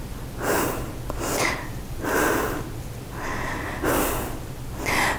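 A woman breathing quietly while she holds a yoga balance pose: about five soft breaths in and out, each under a second.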